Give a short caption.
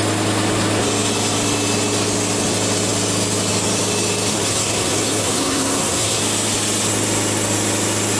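Wood-Mizer portable band sawmill running steadily, its engine and band blade sawing a red cedar log.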